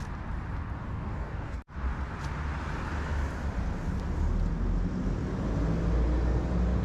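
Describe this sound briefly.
City street traffic: cars driving past.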